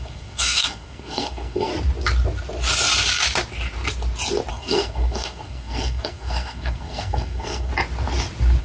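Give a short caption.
A crisp raw apple being bitten and chewed, several sudden crunching bites with smaller chewing crunches in between.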